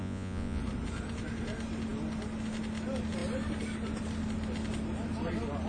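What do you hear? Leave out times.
Inside an Alexander Dennis Enviro400 MMC double-decker bus on the move: a steady low drone of its Cummins six-cylinder diesel engine mixed with road and cabin noise.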